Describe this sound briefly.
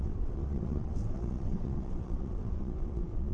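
Steady road and engine rumble inside a car's cabin at highway cruising speed, with a low steady hum running under it.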